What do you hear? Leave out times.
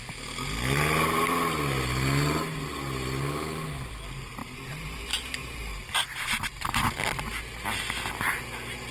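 Toyota pickup truck's engine revving up and down in waves as it drives through a muddy river and climbs out past the camera.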